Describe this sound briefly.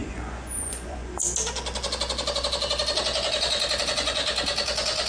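Baby common marmoset calling: a few short, very high falling chirps.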